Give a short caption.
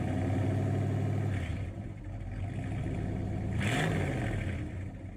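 1986 Ford F-150's built 351 Windsor V8 with a Comp Cams hydraulic roller cam, breathing through shorty headers and Flowmaster 40 Series mufflers. It is revved up several times.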